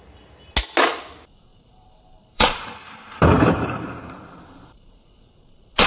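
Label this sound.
crossbow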